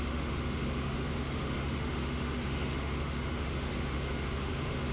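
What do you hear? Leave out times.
Helicopter engine and rotor noise heard inside the cabin in flight: a loud, steady drone with several even low hums layered over a broad rushing noise.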